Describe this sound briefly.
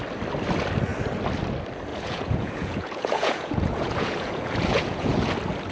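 Ocean surf washing in the shallows, with wind buffeting the microphone in uneven gusts.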